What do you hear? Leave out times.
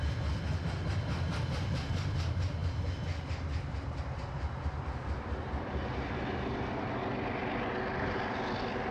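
KiwiRail diesel-electric freight locomotive working under load.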